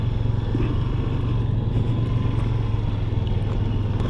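Motorcycle engine running steadily at low speed under load, pushing a stalled bike along with a foot.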